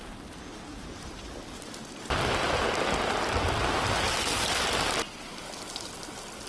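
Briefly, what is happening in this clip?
Water spraying from a garden hose and falling onto soil and plants, a steady hiss.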